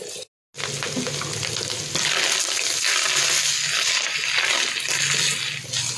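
Silicone spatula stirring and scraping minced mutton mixed with chopped onion, green chillies, butter and coriander around a pan, a rough, uneven scraping in repeated strokes.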